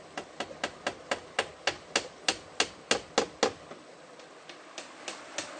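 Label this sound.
hatchet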